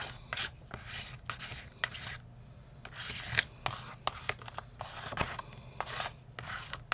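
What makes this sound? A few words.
palette knife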